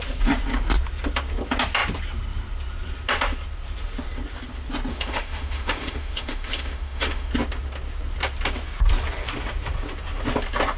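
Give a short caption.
Clicks and knocks from hands working on wiring under the dashboard of a stripped-out car interior.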